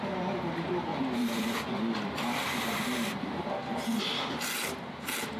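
Ramen noodles being slurped, about five separate slurps, the longest about a second long near the middle, over a steady background of restaurant chatter.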